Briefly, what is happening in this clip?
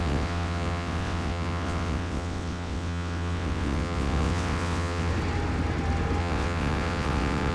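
Heavy diesel earthmoving machinery running steadily under load.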